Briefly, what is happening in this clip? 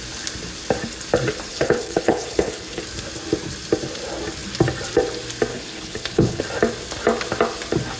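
Chopped onions and peppers sizzling in a frying pan while being stirred.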